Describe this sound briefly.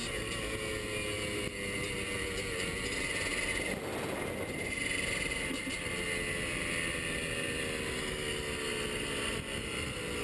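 Kawasaki KDX200 two-stroke single-cylinder dirt bike engine with a straight-through, fiberglass-packed silencer, running under way.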